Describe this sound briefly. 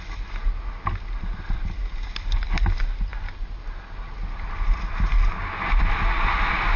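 Downhill mountain bike running fast down a dirt trail: wind buffeting the microphone, tyres rumbling and hissing over the ground, and the bike rattling and knocking over bumps.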